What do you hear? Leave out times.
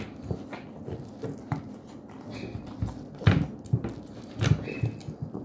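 A small kitchen knife scraping and cutting around the bone of a raw chicken thigh, with irregular sharp taps of the blade on the bone and the wooden cutting board and soft wet squelches of the meat.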